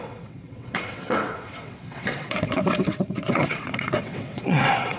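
Handling noise: a string of sharp clicks and knocks, then a short rustle, as the camera is picked up and moved.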